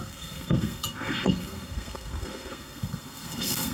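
Two sharp knocks about a second apart as hard beehive equipment is handled.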